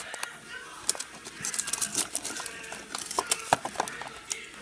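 Scattered light clicks, taps and rustles of a small plastic toy figure and cardboard being handled, with a faint voice in the background.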